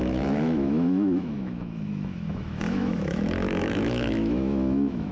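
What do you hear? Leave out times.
Motorcycle engine running under way, its note climbing and dropping over and over as it accelerates, changes gear and slows, over a steady low rumble.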